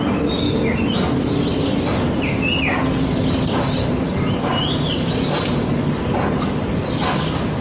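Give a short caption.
Outdoor ambience of a steady high-pitched insect drone with regular ticking, scattered short falling bird chirps and a low background hum.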